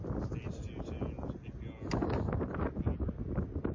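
Wind buffeting the microphone with a low rumble, under background voices; it gets louder about halfway through.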